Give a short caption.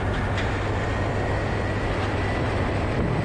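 Close-up road traffic: a heavy semi truck with a container trailer rolling past, its diesel engine giving a steady low drone under the rumble of its many tyres on the asphalt.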